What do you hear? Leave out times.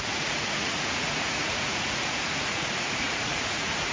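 Waterfall in high flow, muddy water tumbling over rock ledges and churning into the pool below, a steady, loud rushing with no let-up.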